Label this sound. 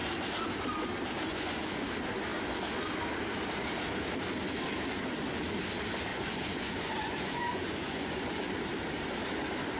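freight train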